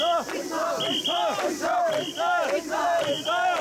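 Crowd of mikoshi bearers chanting in unison as they carry the portable shrine, rhythmic shouts about twice a second. A shrill whistle cuts in with short double blasts about once a second, keeping the bearers' rhythm.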